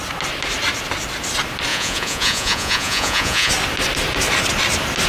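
Chalk writing on a chalkboard: short scratching strokes broken by many sharp, irregular taps as the chalk strikes the board.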